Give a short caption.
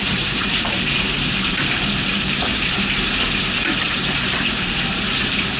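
Steady rain falling during a thunderstorm, an even hiss with scattered sharp ticks.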